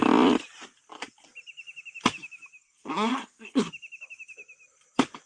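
Two sharp knocks about three seconds apart as a long-handled harvesting chisel strikes into an oil palm fruit bunch's stalk. A short loud vocal sound comes near the start, and a rapid high trill repeats on and off in the background.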